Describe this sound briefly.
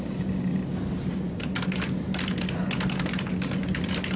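Computer keyboard being typed on.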